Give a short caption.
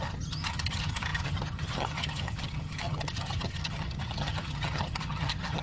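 Dogs eating dry kibble from plastic bowls: irregular crunching and clicking of chewing and of muzzles knocking the bowls, over a steady low rumble.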